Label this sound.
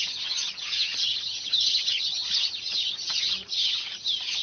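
birds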